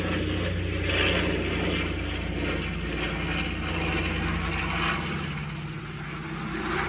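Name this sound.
engine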